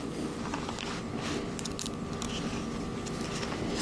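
Soft handling noise and small clicks of small polycarbonate-carbon-fiber 3D-printed extruder idler parts and a screw being fitted together by hand, with a screwdriver starting the screw; two sharper clicks come about one and two seconds in, over a faint steady hum.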